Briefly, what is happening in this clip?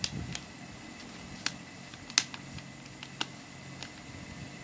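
Plastic case of a Toshiba AM/FM tuner pack being handled and turned over in the hands.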